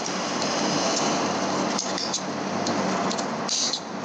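Light clicks and taps of a smartwatch charging cable and its plastic packaging being handled, with a brief rustle near the end, over a steady low hum.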